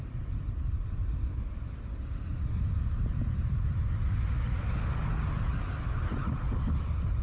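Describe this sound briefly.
Road vehicle noise: a steady low rumble.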